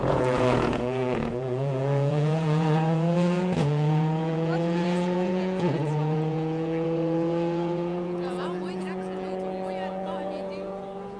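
Rally car engine dropping in pitch as the car slows, then accelerating hard through the gears with two upshifts, about three and a half and five and a half seconds in. It then holds a steady, slowly rising note that fades as the car goes away.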